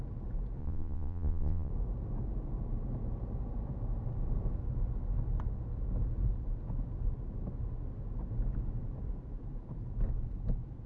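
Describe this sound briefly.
Car driving on wet roads, heard from inside the cabin: a steady low rumble of engine and tyres.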